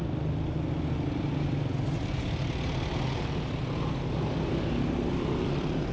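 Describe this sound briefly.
Busy city street traffic: cars, taxis and motorcycles running and passing close by, a steady dense hum of engines and tyres.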